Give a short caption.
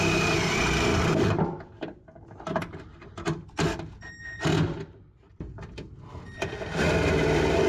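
Cordless impact driver running in two bursts.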